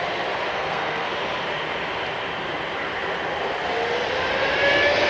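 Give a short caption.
Jet airliner taking off: a steady engine roar throughout.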